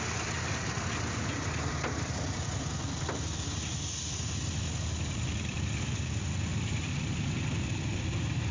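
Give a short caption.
Heavy diesel tanker-truck engines running under load as the trucks crawl through deep mud ruts.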